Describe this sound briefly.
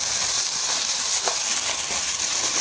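Chopped tomatoes, green bell pepper and onion sizzling steadily in hot oil in a non-stick pan as they are stirred with a spatula. A few light taps of the spatula on the pan.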